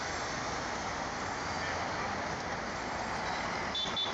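Steady city street traffic noise. About four seconds in come two short, loud, high beeps in quick succession.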